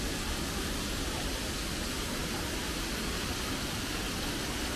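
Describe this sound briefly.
Steady, even background noise of a shopping mall interior, with a strong low hum and no distinct events standing out.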